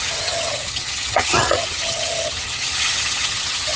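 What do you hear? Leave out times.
Pork frying and sizzling in a pan, with occasional sharp knocks and scrapes of a utensil stirring it.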